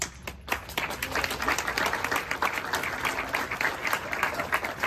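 Audience applauding: a few single claps at first, quickly building into steady applause.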